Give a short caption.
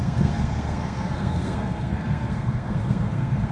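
Vauxhall Vectra CDTi turbodiesel, fitted with a Pipercross air filter and a modified air box, pulling hard as heard from inside the cabin, with a faint turbo whistle rising and falling over the engine noise.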